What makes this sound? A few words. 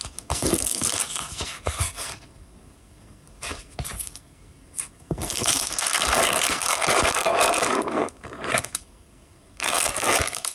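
paper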